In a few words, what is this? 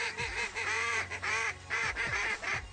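duck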